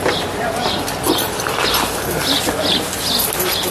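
Footsteps tapping on a hard surface as people walk, with indistinct voices in the background.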